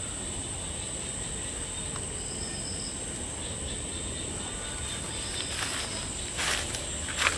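Night insects calling: a steady high-pitched cricket trill, with a short pulsed chirp three times, about every three seconds. Near the end come a few footsteps on dry leaves.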